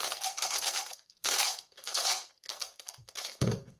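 Skewb puzzle cube being turned fast during a speedsolve: rapid runs of plastic clicking and scraping in several quick bursts. Near the end come a couple of soft thuds as the solved cube is put down and the timer is stopped.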